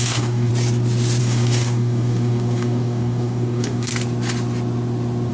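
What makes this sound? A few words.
handling noise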